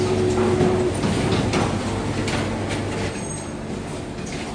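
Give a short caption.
Automatic coat hanger production line running: a steady machine hum with frequent clacks and knocks from its moving mechanisms.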